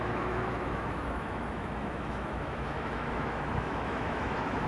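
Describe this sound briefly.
Steady road traffic on a multi-lane city avenue, with cars passing by and the hiss of their tyres.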